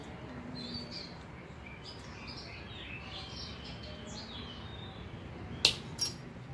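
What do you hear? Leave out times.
Hand pliers snapping shut as they cut through an electrical power cable.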